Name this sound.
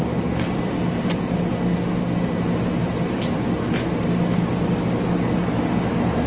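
dog chewing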